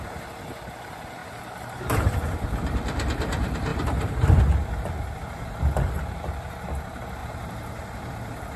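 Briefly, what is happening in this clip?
Autocar ACX Labrie Automizer automated side-loader garbage truck pulling up and stopping.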